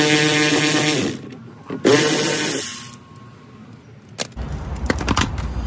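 Cordless drill-driver spinning out the screws that hold the mud flap to the fender liner, in two short runs: the first about a second long, the second briefer, spinning up and winding down. A few sharp clicks and knocks follow as the loosened plastic mud flap is handled.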